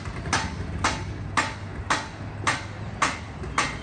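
A hammer striking repeatedly in a steady, even rhythm of about two blows a second, eight strikes in all.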